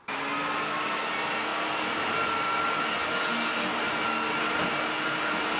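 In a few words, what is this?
vacuum cleaner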